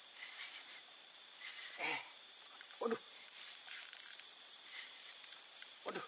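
Steady high-pitched drone of forest insects, with a few brief lower sounds cutting through it about one and a half, two and a half and five and a half seconds in.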